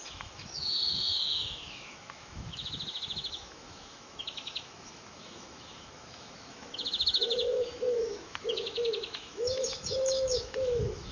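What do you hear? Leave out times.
European greenfinch singing.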